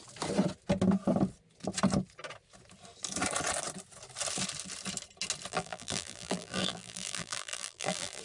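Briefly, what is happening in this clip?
Wooden pallet boards and tools being handled on a workbench: irregular knocks, clatter and rattling.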